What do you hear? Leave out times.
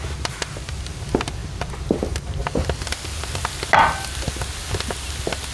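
Food being grated on a flat metal hand grater into an enamel bowl, in long runs of quick scraping strokes.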